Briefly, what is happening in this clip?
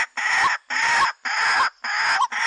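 White-breasted waterhen calling: a harsh call repeated over and over, about ten calls in quick, even succession, each ending in a short rising note.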